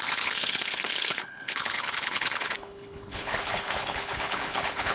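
Shaker bottle of whey protein powder and water shaken hard, a fast, even clatter of knocks. It breaks off briefly about one and a half seconds in and again near three seconds, then goes on more softly.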